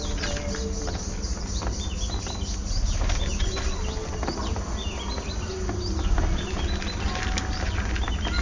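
A flock of budgerigars chirping and chattering in short high calls throughout, with scattered small clicks, over a steady low rumble.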